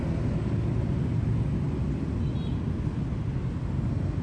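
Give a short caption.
Steady road traffic noise of a busy city street.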